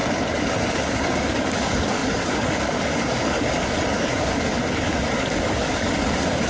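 Small spring creek running over a riffle, a steady rush of water.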